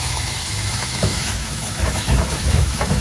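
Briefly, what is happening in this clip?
Curry-seasoned chicken wings with onions and garlic sizzling in a stainless steel sauté pan. They are stirred and tossed with a wooden spatula, which scrapes and knocks against the pan now and then.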